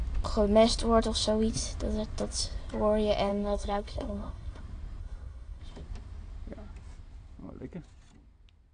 Celina is al eens in de molen geweest
Celina vertelt over de molen en geluiden bij haar school
Leiden, The Netherlands, 10 September 2011, ~15:00